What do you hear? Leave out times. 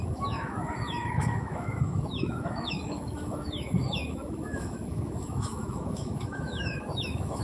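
Small bird chirping again and again, short high notes that sweep downward, in quick runs of two to four, over a steady low background noise.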